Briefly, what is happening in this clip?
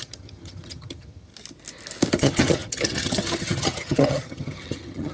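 Pocket-knife blade cutting through plastic packing tape on a cardboard parcel: irregular tearing and crinkling of the tape and scraping of cardboard.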